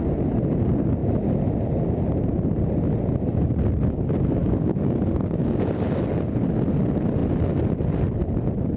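Loud, steady wind rush buffeting an action camera's microphone in fast paragliding flight during a spiralling turn.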